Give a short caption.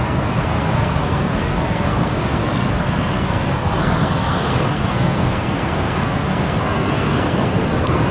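Steady rushing of water pouring over a dam spillway waterfall, an even wash of noise that does not let up.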